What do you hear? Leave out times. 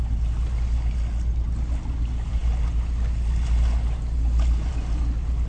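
Wind buffeting the camera microphone as a steady low rumble.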